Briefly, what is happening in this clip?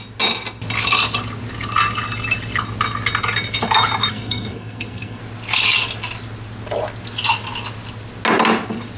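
Ice cubes clinking as they drop into glass tumblers, liquor being poured over them, and glasses clinking and knocking on a hard surface.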